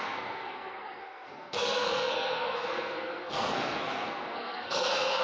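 Rubber pelota struck with paddles and rebounding off the walls during a paleta goma argentina rally in a trinquete court: three sharp cracks about a second and a half to two seconds apart, each ringing on in a long echo.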